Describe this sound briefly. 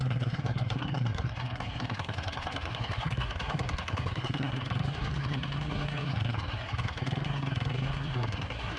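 Sport quad engines.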